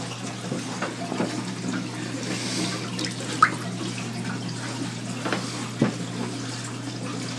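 Aquarium filter water trickling and splashing steadily over a low steady hum, with a few light clicks scattered through, the sharpest about three and a half seconds in.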